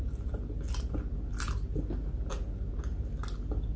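Close-miked chewing of a mouthful of soft banana, with a handful of sharp, irregular wet mouth clicks over a low steady hum.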